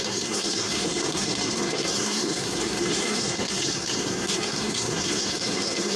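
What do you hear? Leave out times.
Oxtail pieces sizzling in hot oil in a wok, a steady sizzle with frequent small crackles and pops.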